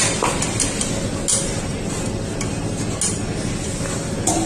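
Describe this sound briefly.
Wooden rolling pin rolling out stiff dough on a wooden surface: about ten light, sharp clicks and taps at uneven intervals.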